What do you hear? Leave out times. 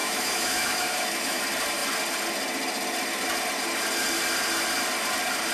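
Small bench-mounted bandsaw running steadily, its blade cutting out the gaps between the teeth of a plywood gear blank.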